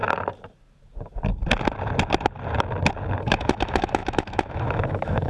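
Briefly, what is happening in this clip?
Paintball markers firing in rapid, dense strings of shots.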